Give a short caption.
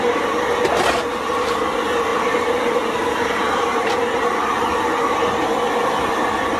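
Firing a steam locomotive.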